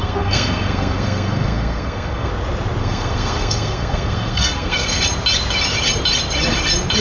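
Steady rumble of busy street traffic, with quick light metallic clinks ringing over it from about four and a half seconds in.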